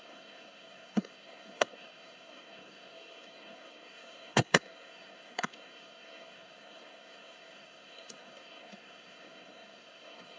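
About five sharp clicks, single ones early, then a quick loud pair and one more just after, over a steady low hiss with a faint steady whine.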